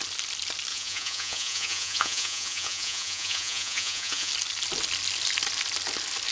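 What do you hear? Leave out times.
Chika (surf smelt) deep-frying unbattered in hot oil: a steady sizzle with scattered sharp clicks and pops.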